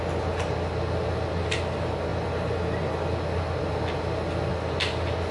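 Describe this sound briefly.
Steady low room hum, with a few light clicks of small objects being handled on a tabletop.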